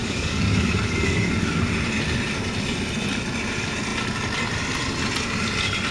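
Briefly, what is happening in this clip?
Battery-operated Trackmaster toy engine's small electric motor and gears whirring steadily as it runs along plastic track.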